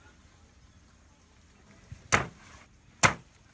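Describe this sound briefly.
Large cleaver chopping whole fish into pieces on a wooden plank table: about a dozen sharp chops at uneven intervals, each blade striking through the fish into the wood.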